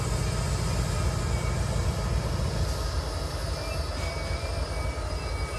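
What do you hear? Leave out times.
Kansas City Southern diesel-electric locomotive running as it rolls past with freight cars: a steady, heavy low rumble of the diesel engine mixed with wheels on the rails.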